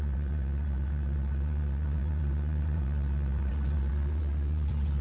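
Ferrari F8 Spider's twin-turbo V8 idling steadily, heard close to its exhaust tips.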